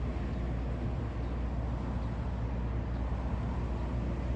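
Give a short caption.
Boeing 747 freighter's four jet engines running at taxi power.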